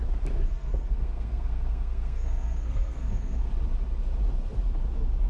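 A car driving slowly over a rough dirt bush track, heard from inside the cabin: a steady low rumble of engine and tyres, with a few light knocks and rattles from the bumpy ground.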